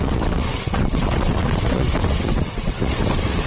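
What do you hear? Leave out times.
Wind buffeting the microphone over the low rumble of a moving train, a loud, rough, ever-fluctuating noise with no let-up.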